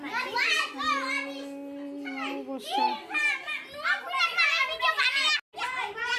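Several children's voices talking and calling out over one another, with one voice drawn out on a steady pitch for a couple of seconds. The sound drops out abruptly for a moment near the end.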